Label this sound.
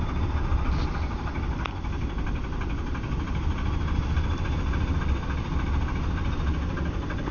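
flood water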